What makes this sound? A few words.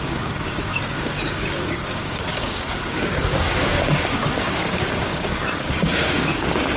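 insect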